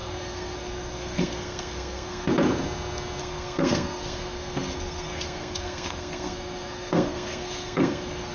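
Light clicks and taps from gloved hands working over an aluminium transmission valve body while greasing its check balls in place. There are about five clicks, scattered, over a faint steady hum.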